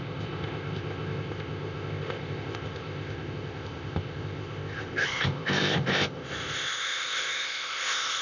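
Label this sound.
nail gun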